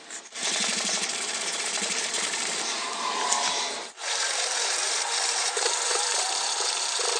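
Hand block sanding of a car door's paint: sandpaper on a small block rubbing steadily over the panel, with a short break about halfway. The dent is being blocked flat to show its high and low spots.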